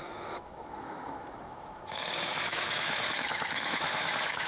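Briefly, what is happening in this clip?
Airsoft rifle firing rapid bursts of shots.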